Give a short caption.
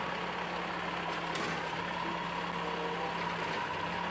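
Automated side-loader garbage truck running at the curb with a steady whine while its hydraulic arm grabs a wheeled trash cart and lifts it to tip it into the hopper. Scattered knocks and clunks from the arm and cart.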